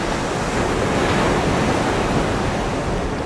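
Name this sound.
ocean waves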